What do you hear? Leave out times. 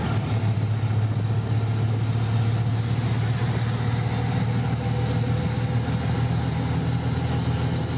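Auto-rickshaw engine running steadily as it drives along, heard from inside the open passenger cab, with a constant hum and road and wind noise over it.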